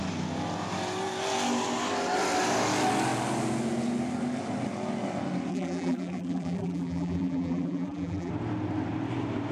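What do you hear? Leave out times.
A pack of stock cars racing around a short oval track, engines running hard throughout.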